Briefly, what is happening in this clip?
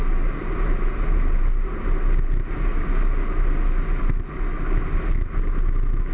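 Steady rushing noise of an engineless soapbox sidecar coasting downhill on tarmac: wind over the onboard camera and the wheels rumbling on the road surface. It comes up suddenly as the cart sets off.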